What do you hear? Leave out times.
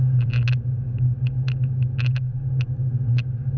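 Renaultsport Clio 182's 2.0-litre four-cylinder engine driven hard on track, heard from inside the cabin as a loud steady drone with road rumble and clusters of sharp clicks and rattles.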